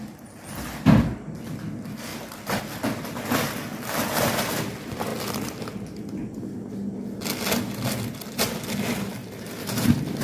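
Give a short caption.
Thin plastic bag crinkling and rustling in irregular bursts as cats move and tumble in it.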